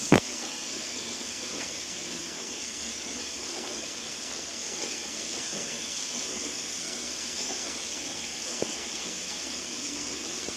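Steady hiss with the faint running noise of an N-gauge model train on the layout track, broken by one sharp click about half a second in.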